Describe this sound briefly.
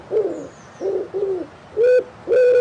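Pigeon cooing.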